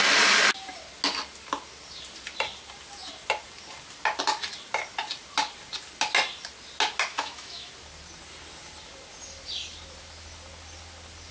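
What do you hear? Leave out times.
Electric mini food chopper run in four short pulses, its blade chopping tomato, onion and parsley into a paste. After it stops, a metal spoon clinks and scrapes against the chopper's plastic bowl and the glass bowl as the mixture is scooped out.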